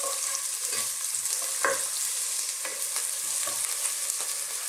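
Sliced onion and garlic sizzling steadily in hot oil in a nonstick pot while a spatula stirs and scrapes them around the pan with light knocks, the sharpest a little under two seconds in.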